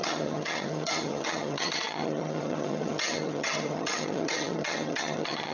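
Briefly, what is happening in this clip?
Hand hammer striking red-hot 5160 leaf-spring steel on an anvil, drawing out and tapering a Bowie blade's tip.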